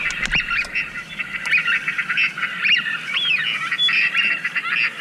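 A flock of waterfowl calling: many short, high calls overlapping in a steady chatter, with a single knock about half a second in.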